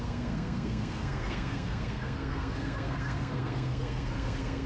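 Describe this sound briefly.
Busy street-market ambience: a loud, steady low rumble of vehicles with scattered voices from the crowd.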